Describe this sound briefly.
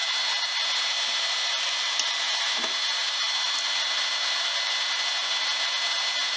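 Heat gun running steadily, a constant hiss of blown air with a high whine.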